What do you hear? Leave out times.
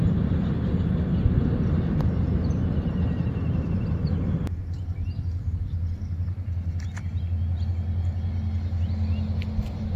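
Outdoor pond-side ambience: a steady low rumble with a few faint high chirps.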